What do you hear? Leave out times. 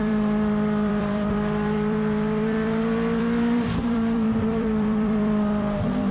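Mitsubishi Lancer Evolution X hill-climb car's turbocharged 4B11 four-cylinder engine, heard onboard under hard acceleration at high revs.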